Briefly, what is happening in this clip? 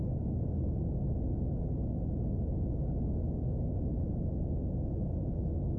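Inside the cabin of a Boeing 737-700 climbing after take-off: its CFM56-7B turbofans and the airflow make a steady, loud low rumble.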